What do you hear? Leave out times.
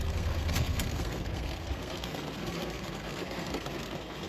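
Heavy rain falling on a car's roof and windscreen, heard from inside the car as a steady hiss.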